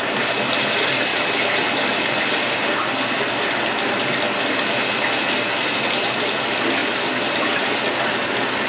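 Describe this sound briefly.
Steady rush of running water in a fish-larva rearing tank, even throughout.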